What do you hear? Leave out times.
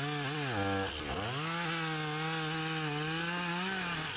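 Husqvarna two-stroke chainsaw cutting through a downed tree limb at high revs. The engine pitch sags as the chain bites into the wood.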